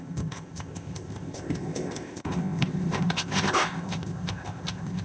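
Rapid, irregular metallic clicking and tapping of hand tools working on the engine's parts during disassembly, over a steady low hum.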